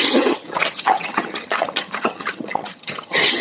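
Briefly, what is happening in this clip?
A person slurping noodles close to the microphone and chewing, in a string of wet slurps.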